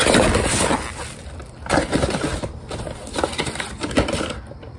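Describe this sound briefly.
Cardboard box being opened and handled, its flaps scraping and paper inside crinkling in irregular rustles.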